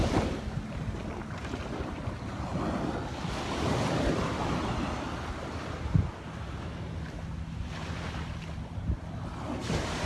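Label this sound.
ocean waves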